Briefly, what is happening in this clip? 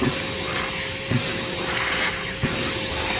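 Steady loud hiss of a running tool or machine.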